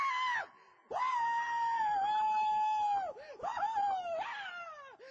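Loud, drawn-out screaming at a high, nearly steady pitch. A short scream comes first, then a long one held for about two seconds, then a run of shorter cries that bend and break in pitch.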